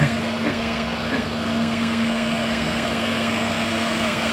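Nilfisk walk-behind floor scrubber-dryer running steadily while it scrubs a wet concrete floor: a constant motor hum over an even hiss.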